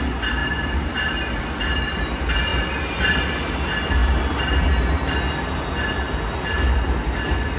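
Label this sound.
train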